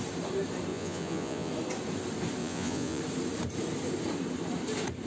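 Heidelberg Speedmaster SX 74 five-colour offset printing press with coating unit running: a loud, steady mechanical running noise.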